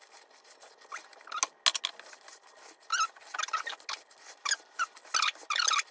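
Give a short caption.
Spatula folding flour into whipped egg-white meringue in a stainless steel bowl.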